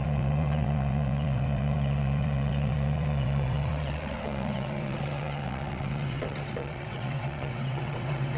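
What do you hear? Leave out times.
Doosan DX55 mini excavator's diesel engine running under load as it digs and shifts soil, its note swelling and easing with the hydraulic work, with a couple of brief knocks.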